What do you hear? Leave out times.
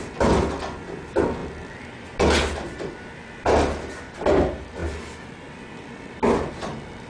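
Closet doors banging and rattling as a cat leaps and slaps its front paws against them: about a dozen sharp knocks at uneven intervals, some in quick pairs.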